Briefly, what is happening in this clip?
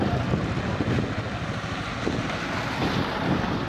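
SUV and car engines running in a slowly moving motorcade, with people talking nearby.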